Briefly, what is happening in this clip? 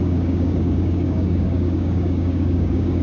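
Engine and propeller drone of a small high-wing aircraft, heard from inside the cabin during level flight: loud and steady, a deep hum with a few constant tones above it.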